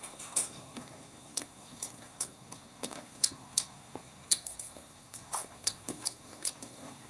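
Eating rice by hand from a steel plate: faint, irregular clicks and smacks, a few each second, from fingers working wet rice against the plate and from chewing.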